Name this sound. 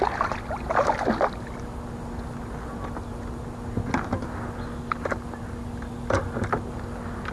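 fish splashing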